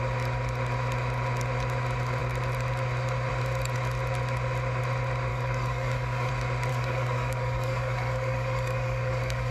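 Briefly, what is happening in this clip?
Honda ST1100 Pan European's V4 engine running steadily as the motorcycle travels at road speed, with wind buffeting the camera's microphone.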